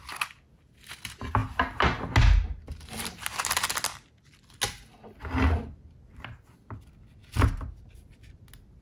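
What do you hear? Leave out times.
Handling of an iFixit Mako driver kit's plastic case and contents on a wooden tabletop: scattered taps, clicks and scrapes.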